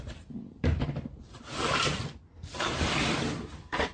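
Large resin model kit pieces being picked up and moved on a tabletop: a knock about a second in, then two longer sweeping noises as a part is slid and handled, and a few light clicks near the end.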